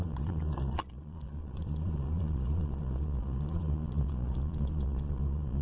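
Steady low rumble of road and engine noise heard inside a car's cabin while driving slowly, with a few light clicks and one sharp click about half a second in.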